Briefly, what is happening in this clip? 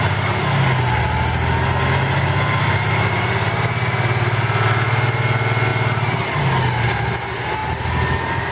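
Boom truck's Cummins N14 inline-six diesel running to power the boom's hydraulics, with a whine that wavers up and down in pitch as the boom and hoist are worked.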